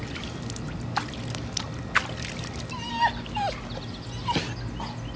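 Golden retriever giving a few short, falling whimpers, with scattered sharp clicks before them.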